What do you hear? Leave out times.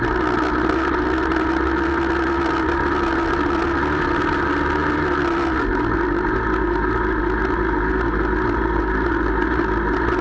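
Small two-stroke moped engine running steadily, heard from on board the moving moped.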